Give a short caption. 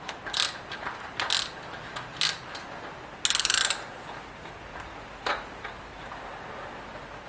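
Socket ratchet clicking as it spins a motorcycle fork's top cap onto the fork tube.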